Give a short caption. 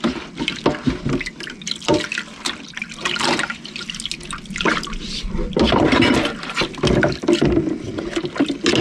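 Dishes being washed by hand in a kitchen sink: water splashing and dripping, with irregular knocks and clinks of utensils and dishes.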